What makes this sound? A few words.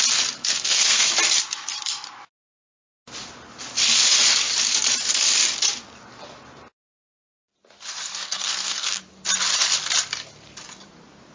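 tofu chips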